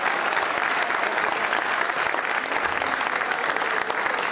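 Large crowd applauding steadily, a dense, loud clapping of many hands.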